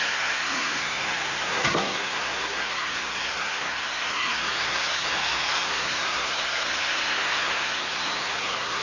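Steady whir and hiss of HO scale model trains running on the layout's track, with a single sharp click about two seconds in.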